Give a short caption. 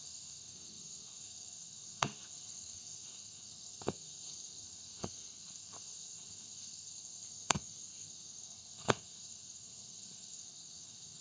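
Punch-needle embroidery work on fabric stretched in a hoop: a few sharp, irregularly spaced clicks and taps over a steady faint high hiss.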